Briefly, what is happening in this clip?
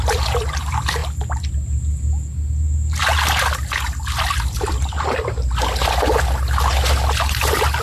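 Hands sloshing and splashing through shallow muddy water while groping for fish, in irregular short splashes.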